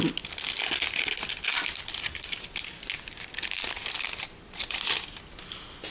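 Foil wrapper of a 1992 Upper Deck baseball card pack crinkling in several short bursts as it is torn open and handled.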